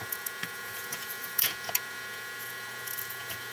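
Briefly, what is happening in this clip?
A small craft knife blade prying a plastic screen-bezel cover off a laptop, making scattered sharp clicks and ticks as the blade catches and the plastic snaps.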